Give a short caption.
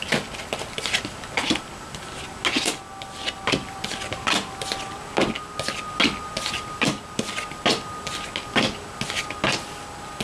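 Tarot cards being shuffled by hand.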